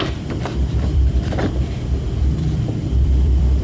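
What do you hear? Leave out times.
Paper and card being handled.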